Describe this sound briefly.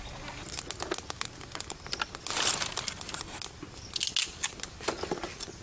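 A fly buzzing close by.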